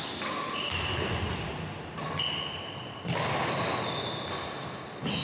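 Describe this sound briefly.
Badminton rackets striking a shuttlecock back and forth in a rally.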